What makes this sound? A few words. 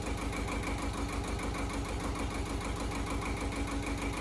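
tractor engine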